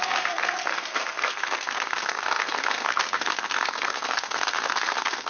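Applause with many hands clapping at the end of a chacarera.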